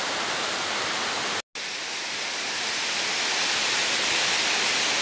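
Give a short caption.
Waterfall and its stream rushing, a steady wash of water noise.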